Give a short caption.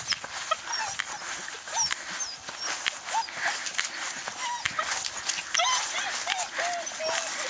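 Several Bohemian Shepherd (Chodský pes) puppies squeaking as they play together, many short high-pitched calls scattered throughout, over rustling and scuffling in the grass.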